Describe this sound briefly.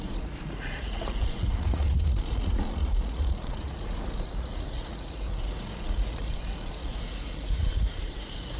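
Mountain bike rolling over rocky dirt singletrack, its tyres crunching and its parts knocking and rattling over bumps.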